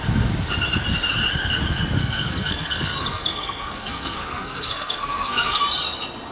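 Class 150 Sprinter diesel multiple unit drawing to a stop: a low rumble at first, then high-pitched squealing in several steady tones from its brakes and wheels, with a few sharp clicks. The squeal cuts off near the end as the train comes to rest.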